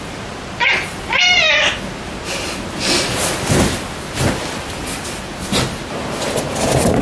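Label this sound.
cat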